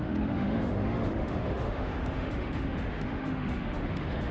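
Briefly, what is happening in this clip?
Motocross dirt bike engine heard from onboard while riding, its pitch rising and falling as the throttle opens and closes.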